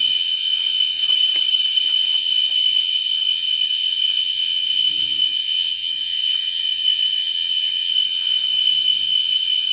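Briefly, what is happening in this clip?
Steady, high-pitched drone of a tropical rainforest insect chorus.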